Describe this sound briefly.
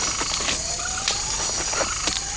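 Night jungle ambience: a steady high insect chirring.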